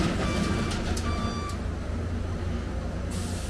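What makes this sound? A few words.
reversing alarm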